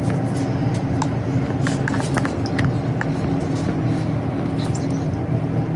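Steady low mechanical hum, with scattered light clicks and ticks over it.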